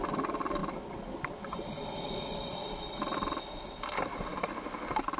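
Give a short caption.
Underwater sound of scuba breathing through a regulator.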